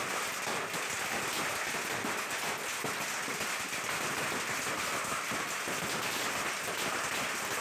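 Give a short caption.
Heavy hailstorm: a dense, steady clatter of hailstones pelting down.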